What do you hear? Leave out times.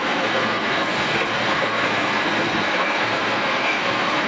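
HEMSAW DC8080 industrial band saw running, its blade cutting through the steel body of a pickup truck: a steady grinding hiss of metal being sawn, with a faint high whine over it.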